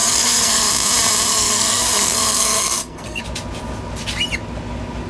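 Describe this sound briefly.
MIG welder arc crackling and hissing as weld beads are laid on steel, in runs broken by short pauses.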